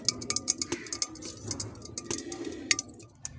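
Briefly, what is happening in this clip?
Ghee sizzling and crackling as it melts in a hot aluminium pot over a wood-fired stove: a steady hiss with many irregular sharp crackles.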